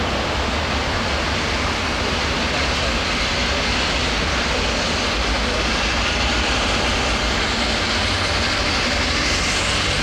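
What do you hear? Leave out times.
LNER Peppercorn A1 steam locomotive 60163 Tornado drawing its train slowly into the station: a steady rumble that grows a little louder as it comes closer.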